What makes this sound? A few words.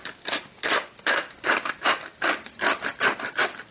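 pepper mill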